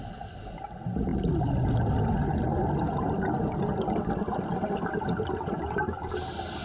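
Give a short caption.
Scuba regulator breathing heard underwater.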